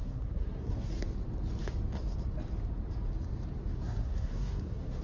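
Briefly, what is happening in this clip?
Busy train-station ambience: a steady low rumble with a few faint clicks and knocks scattered through it.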